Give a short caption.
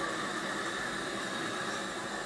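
Hose-fed gas blowtorch burning with a steady rushing noise as its flame is played over a freshly thrown clay bowl.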